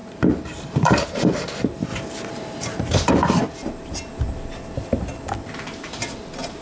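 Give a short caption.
Halved butternut squash being turned over and set down in a dark metal pan: a series of knocks and bumps against the pan.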